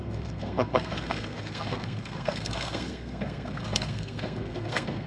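Harbour ambience while a fish is being played: a steady low rumble with light lapping of water, a few sharp clicks near the end, and a short word about a second in.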